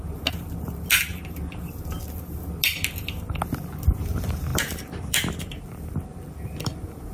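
A metal spoon clinking and scraping on a plate and a glass bowl as chopped capsicum is moved into the bowl: a few sharp clinks, spread a second or two apart.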